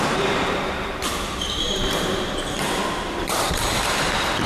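Badminton rally: sharp racket strikes on the shuttlecock, several in a row about a second apart, ringing in the hall, with short squeaks of court shoes on the wooden floor between strikes.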